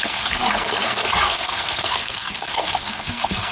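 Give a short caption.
Tap water running hard into a stainless steel bowl as a hand swishes lettuce leaves through it, splashing and sloshing.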